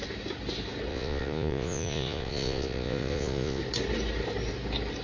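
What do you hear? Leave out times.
Steady low background rumble, with faint crinkles of plastic cling film being peeled back from a wrapped sandwich.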